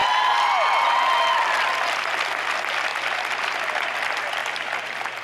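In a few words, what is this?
crowd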